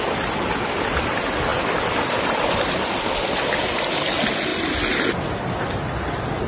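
Small woodland stream trickling and splashing down over rocks. It grows louder a few seconds in, then drops off sharply about five seconds in.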